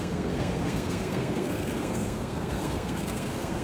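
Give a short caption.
Freight train of empty centerbeam lumber flatcars rolling past a grade crossing: a steady deep rumble with wheel clatter, heard from inside a car.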